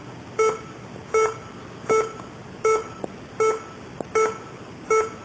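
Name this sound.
laptop beep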